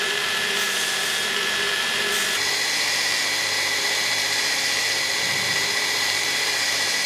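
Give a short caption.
Electric belt grinder and belt sander running steadily while a dagger's handle block is ground on the abrasive belt, the sound changing abruptly several times between takes.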